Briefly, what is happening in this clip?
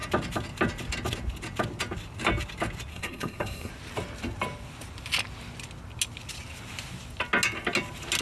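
Hand ratchet clicking in quick runs as the front brake caliper bracket's 17 mm bolts are threaded in and tightened, with small metal clinks from the bracket and bolts between runs.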